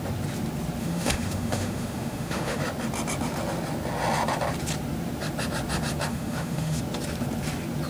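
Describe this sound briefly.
Felt-tip marker drawing on paper.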